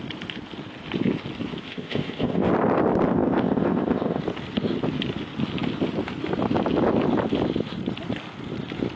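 Wind buffeting the microphone of a camera carried on a moving mountain bike, over the crunch and rattle of bicycle tyres rolling fast on a loose gravel trail. It grows louder about two seconds in and again a little past halfway.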